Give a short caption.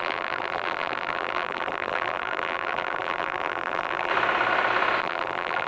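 Home-movie film projector running: a steady mechanical whirr with a fast, even clatter from the film-advance mechanism.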